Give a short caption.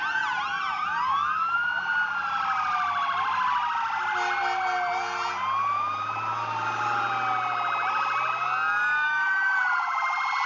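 Several emergency sirens on passing fire trucks wailing at once, their rising and falling pitches overlapping, over the low running of the trucks' engines.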